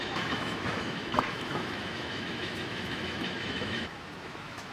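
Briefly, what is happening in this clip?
Steady outdoor street noise, a continuous mechanical rumble with a faint high hum.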